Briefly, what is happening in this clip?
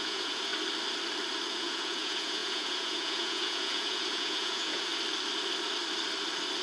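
Steady outdoor ambient hiss.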